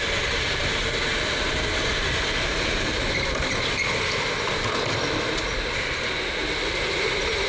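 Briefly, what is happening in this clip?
Electric go-kart motor whining, its pitch rising and falling as the kart speeds up down the straights and slows into the corners, over a steady low rumble of wind and track noise. A few brief knocks are heard along the way.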